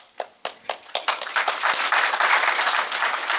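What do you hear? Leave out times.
Audience applauding.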